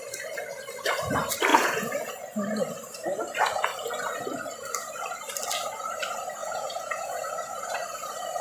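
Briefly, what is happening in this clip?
Water gurgling and lapping in a shallow concrete canal, with a few short sharp clicks.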